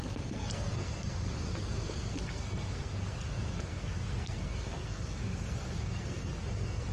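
Steady outdoor background noise with a few faint ticks scattered through it. Right at the start, a short loud squeal slides quickly down in pitch.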